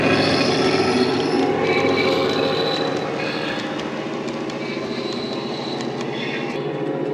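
Class 68 diesel sound from a Coastal DCC sound file, playing through an EM2 speaker in a Dapol Class 68 model locomotive: a steady, deep engine drone that fades as the loco and its wagons pass and draw away. Brief high squeals, from wheels on the curved track, come and go over it.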